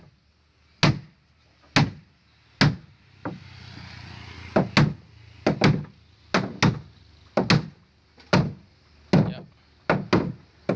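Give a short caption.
Flat wooden beater striking the top edge of a wooden boat's side plank, knocking a freshly glued plank tight against the hull.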